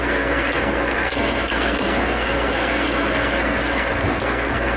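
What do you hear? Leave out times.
DVD cases being overwrapped by hand in cellophane film on a DeltaWrap 200 overwrapping machine: scattered clicks of the plastic cases and crinkles of the film over a steady hum.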